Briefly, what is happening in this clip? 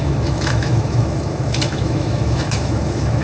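Chicken braising in boiling soy sauce liquid in a pot.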